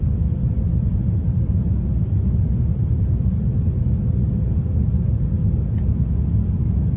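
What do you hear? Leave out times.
Steady low cabin rumble of an Airbus A350-1000 airliner in descent, seat over the wing.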